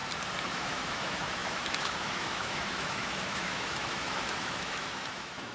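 Shallow rocky creek rushing steadily over a small cascade, with a few brief ticks. It fades out at the end.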